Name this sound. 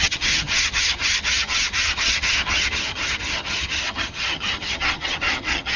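sanding block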